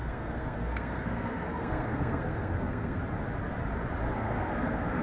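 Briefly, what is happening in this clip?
City street traffic noise: a steady wash of passing cars.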